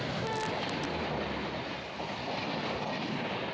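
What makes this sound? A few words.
passing train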